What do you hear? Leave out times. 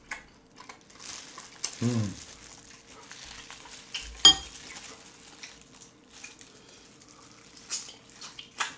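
Close-miked eating of soy-sauce-marinated raw shrimp with rice: wet chewing and smacking, shell handled in gloved fingers, and light clinks of a spoon on the bowl and plate.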